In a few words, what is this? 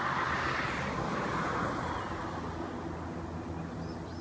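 vehicle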